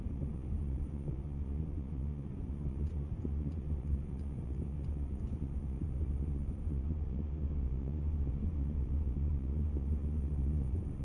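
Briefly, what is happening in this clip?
Steady low rumble of a car cruising at expressway speed, heard from inside the cabin: road and tyre noise with the engine beneath it.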